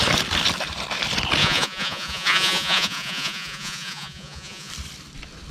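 Dry leaf litter and twigs rustling and crackling as they are disturbed, in clusters of sharp crackles that are busiest in the first two seconds and again briefly near the middle, then quieter.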